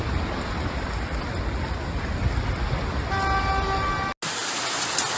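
Rain and floodwater on a flooded street, a steady rushing noise with a low rumble, as cars drive through the water. A little past halfway a car horn honks once, for about a second. Near the end the sound cuts out for an instant and gives way to a brighter hiss of heavy rain.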